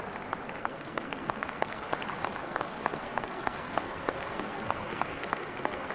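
Ringside crowd applauding steadily, with individual sharp hand claps standing out from the general clapping.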